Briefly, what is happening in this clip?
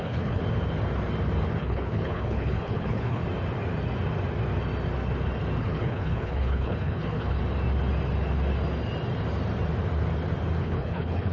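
A Taiwan Railways train approaching the platform slowly, with a steady low rumble.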